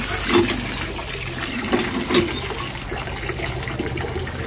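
Water gushing from a hand pump's spout into a steel bowl as fish are rinsed under it, with a few sharp knocks from the pump as its handle is worked.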